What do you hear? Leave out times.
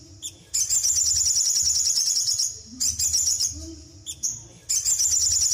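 Male olive-backed sunbird singing in a cage.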